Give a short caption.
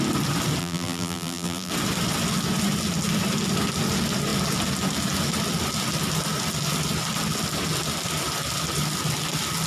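Heavy tropical rain pouring down onto a street and pavement in a steady downpour, with engines of passing motorbikes and cars on the wet road underneath.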